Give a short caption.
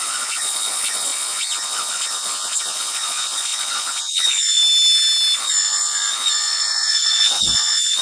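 CNC Shark router V-carving wood: a steady high whine over cutting noise.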